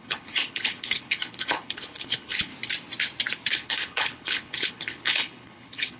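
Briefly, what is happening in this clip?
A deck of tarot cards being shuffled by hand.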